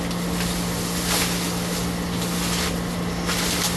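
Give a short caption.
Scissors and hands working at a plastic snack package, giving scattered short clicks and crinkles. A steady low hum runs underneath.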